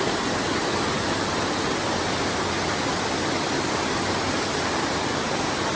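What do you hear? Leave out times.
Waterfall cascades rushing over rock ledges into pools: a steady, even rush of falling water.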